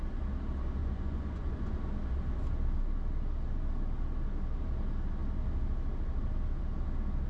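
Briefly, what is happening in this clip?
Car cabin noise while driving through town: a steady low engine and road rumble, with a few brief clicks and knocks.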